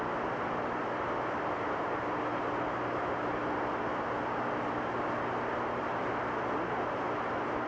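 Steady rushing hiss of an open air-to-ground radio channel between transmissions, with a faint low hum underneath.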